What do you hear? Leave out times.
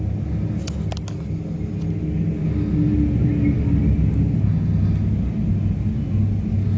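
Motorcycle engines running low and steady on the street.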